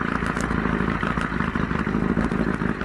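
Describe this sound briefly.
Mercury 500 50 hp outboard's two-stroke engine running steadily out of the water, with no cooling water coming out of the tell-tale: the new water-pump impeller is still not pumping.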